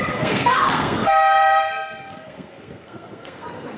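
Basketball game horn sounding once, a steady blast of about half a second, just over a second in, after shouting voices.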